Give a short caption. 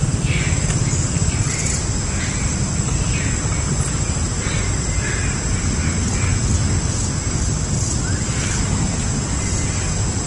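Steady high-pitched drone of insects, with faint short chirps scattered over it.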